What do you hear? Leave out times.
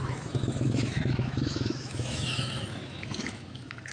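A motorcycle passing close by.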